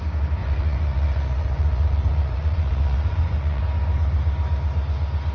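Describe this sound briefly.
Two coupled diesel-electric locomotives running under load, with a steady deep engine rumble, as they haul passenger coaches slowly past.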